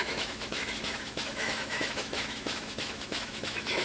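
A woman panting hard while doing high knees, her feet striking the artificial turf about three times a second.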